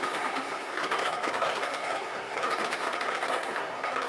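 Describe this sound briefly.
Steam train approaching and passing, double-headed by two steam tank locomotives.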